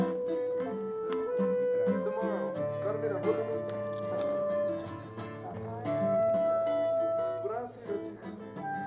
vernisage on Ukradená galerie calm deep autumn midnight - vernisage on Ukradená galerie calm deep autumn midnight
Every last Sunday of the month in the midnight there is an opening in Stolen gallery in Český Krumlov